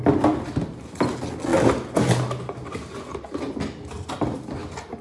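Cardboard box, papers and plastic wrapping being handled and packed away: a series of irregular rustles and soft knocks.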